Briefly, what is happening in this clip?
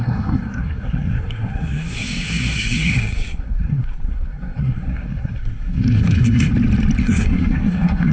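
Scuba diver breathing through a regulator underwater.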